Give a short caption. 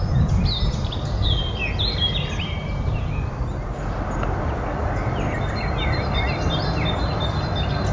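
Small birds chirping and trilling over a low rumble.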